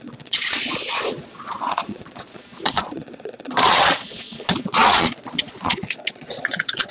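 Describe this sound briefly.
Plastic shrink-wrap being torn and crinkled off a sealed trading card box, with scraping and crackling from the handling.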